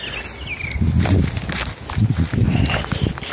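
Footsteps crunching through dry fallen leaf litter, a few irregular steps with crackling leaves.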